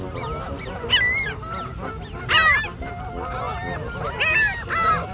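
Canada geese honking, a run of overlapping calls, the loudest about two and a half seconds in, over a steady low rumble.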